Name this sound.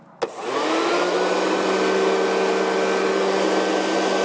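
leaf blower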